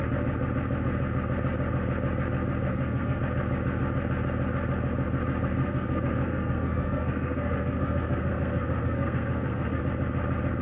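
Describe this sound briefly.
Steady drone of a car ferry's engines, a low even hum with a constant hiss over it.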